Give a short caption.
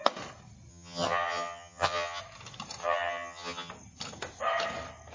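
A dog barking repeatedly, with clay roof tiles clattering and knocking as they are lifted and shifted.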